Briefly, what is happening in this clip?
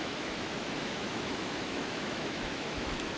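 La Fortuna waterfall's falling water, a steady rush with no break.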